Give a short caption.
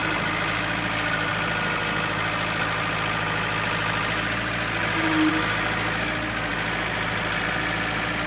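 Tractor engine running at a steady speed as the machine plows snow with a front blade, with a couple of faint knocks.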